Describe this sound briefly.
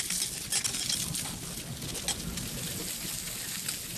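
Eggs frying in oil on a hot steel flat-top griddle.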